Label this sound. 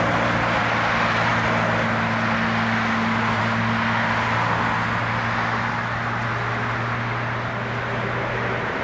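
jet engine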